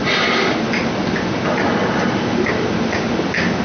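A person snapping or clicking his fingers: a brief rustle near the start, then a run of about seven faint, evenly spaced clicks, roughly two a second, the last one sharpest.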